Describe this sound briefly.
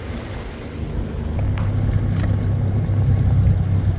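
Suzuki outboard motor running steadily as a low hum, under a hiss of wind and water.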